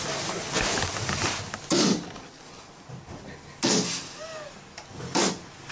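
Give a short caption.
Toilet paper rustling as it is unrolled and tossed about on the floor.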